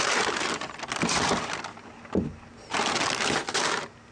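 White tissue wrapping paper rustling and crinkling as sneakers are lifted out of a shoe box, in two stretches of handling with a soft knock between them.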